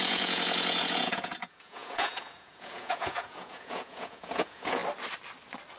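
Stihl MS 251 two-stroke chainsaw running under load through a log, cutting out about one and a half seconds in. Then a single sharp knock, followed by scattered small knocks and rustles as cut wood is handled.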